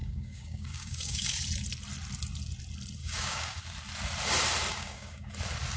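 A large wet sponge soaked in foaming cleaner is squeezed by gloved hands, so that soapy liquid squelches and froth hisses out. It comes in slow swells, the loudest one about halfway through, over a faint steady low hum.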